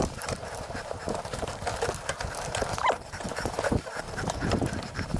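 Mountain bike rattling over a bumpy dirt trail: tyres on mud and leaves with a stream of irregular knocks and clatter from the bike, and one loud knock about three seconds in.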